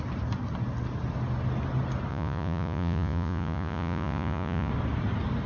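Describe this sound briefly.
Steady low rumble of a motor vehicle engine running.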